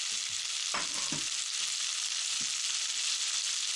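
Diced onions sizzling in hot bacon grease in a frying pan, a steady high hiss, with a few knocks of a wooden spoon against the pan as they are stirred, the loudest about a second in.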